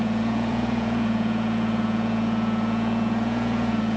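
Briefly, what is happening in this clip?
Gas engine of a portable bandsaw sawmill idling.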